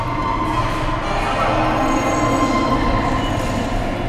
Berlin, Wannsee, S-bahn - station hall ambience
Berlin, S-Bahn station Wannsee, Saturday afternoon, station hall echos and ambience
(Sony PCM D50, DPA4060)
6 December 2014, 13:30